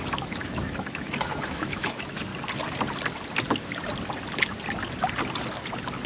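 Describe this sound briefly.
Kayak paddling on calm lake water: the paddle blades dip and pull through the water, with steady splashing, drips and small sharp water clicks and a few louder splashes.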